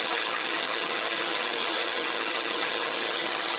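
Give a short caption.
Benchtop milling machine face-milling the top of a steel plate: the spindle motor and gearhead run with a steady whine under the fast rattle of the cutter taking its cut.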